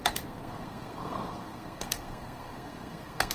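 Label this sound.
computer mouse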